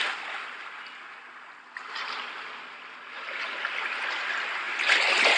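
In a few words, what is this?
ocean waves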